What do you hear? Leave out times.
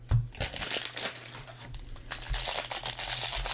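Plastic-foil trading-card pack wrappers crinkling and crackling as a handful of Panini Mosaic basketball packs is handled and shuffled, an irregular run of crackles with a couple of short lulls.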